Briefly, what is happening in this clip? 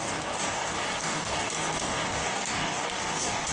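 Diesel engine of a parked motor coach idling steadily, with scattered light clicks and knocks over it.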